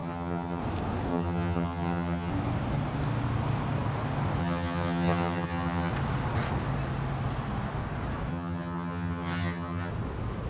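A motor vehicle's engine running steadily, with road traffic noise around it and a few light clicks near the end.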